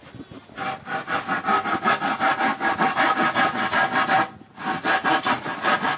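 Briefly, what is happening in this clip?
Hand saw cutting across a weathered wooden plank to length.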